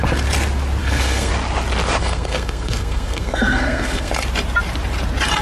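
A metal-bladed digging spade pushed into dry turf and soil and levered out, giving irregular crunches and scrapes of the blade in the earth.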